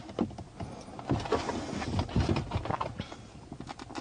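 Plastic center-console trim of an Audi A3 8V being handled and worked loose around the gear selector: a run of small clicks, scrapes and rustles, busiest about a second in.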